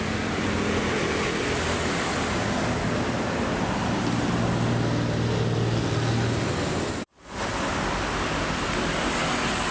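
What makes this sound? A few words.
road traffic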